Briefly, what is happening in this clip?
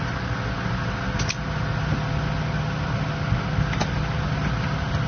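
A steady mechanical hum from a running machine, with scattered sharp clicks and taps as wires and a wire stripper are handled.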